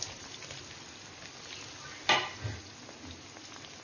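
Sliced onions tipped into hot oil in a wok, sizzling steadily with small crackles. A sharp knock about halfway through, followed by a couple of softer thuds.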